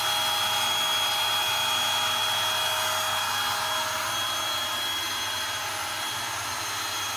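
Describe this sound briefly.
Makita RT0700C trim router on a hobby CNC machine, spinning a 6 mm two-flute end mill and cutting 3 mm deep into plywood.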